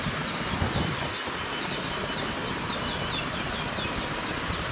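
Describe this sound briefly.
Wild birds calling.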